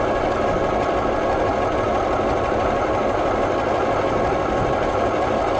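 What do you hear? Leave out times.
Huafeng FHSM-618 household sewing machine running at high speed, sewing a straight stitch forward and in reverse.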